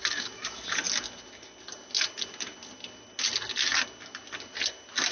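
Foil wrapper of a Topps Chrome trading-card pack crinkling in irregular bursts of crackling as the pack is torn open and handled.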